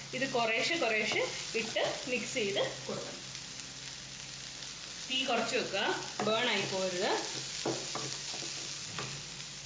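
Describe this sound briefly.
Diced vegetables (peas, carrots, beans, green chillies) sizzling in a non-stick frying pan while a wooden spatula stirs them.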